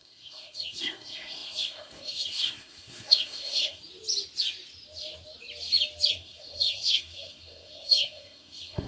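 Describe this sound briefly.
Small birds chirping busily in the trees, a steady run of short, high chirps, with a few soft knocks in between.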